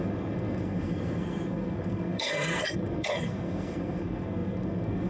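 Steady drone of a car's engine and tyres heard from inside the moving cabin. About halfway through, a person coughs twice, a longer cough then a short one.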